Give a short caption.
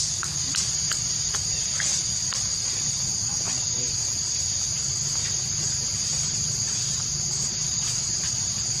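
Steady high-pitched insect chorus buzzing without a break over a low background rumble.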